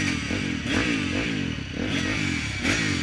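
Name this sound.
motorcycle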